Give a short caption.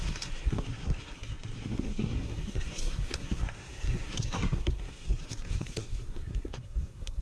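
Mountain bike ridden down a rocky trail: wind buffeting the camera microphone, tyres crunching over rock and gravel, and many sharp rattles and knocks from the bike over bumps.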